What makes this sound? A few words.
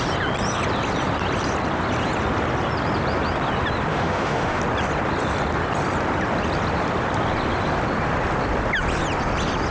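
osprey chick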